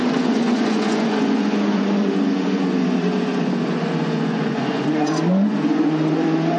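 Caterham race car engine heard onboard, running hard at high revs with the pitch drifting as the throttle changes. About five and a half seconds in it breaks briefly and sweeps back up, as in a gear change.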